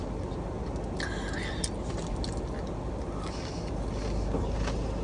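A person chewing a mouthful of lemon pepper dry-rub fried chicken, with soft wet mouth clicks, over a low steady hum that grows louder about three and a half seconds in.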